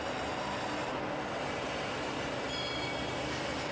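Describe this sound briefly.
Steady running noise of a rail move as the partly dismantled BR Standard 4MT tank locomotive 80105 is hauled along the shed track.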